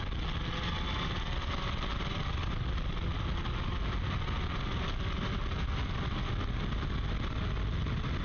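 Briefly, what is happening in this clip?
Heavy wind buffeting on the microphone of an open-cockpit 1984 Royale S2 Sports 2000 racing car at speed, with its Ford 2.0-litre four-cylinder engine rising and falling in pitch underneath as it runs through the gears.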